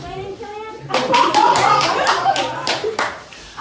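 Hand clapping: a quick run of about ten claps over two seconds, about four or five a second, with a young voice speaking alongside.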